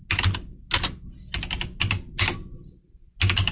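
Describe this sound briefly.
Keystrokes on a computer keyboard typing terminal commands, sharp separate clicks at an uneven pace.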